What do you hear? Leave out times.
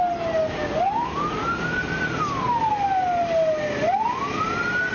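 A siren wailing in slow, even cycles. Each cycle climbs quickly.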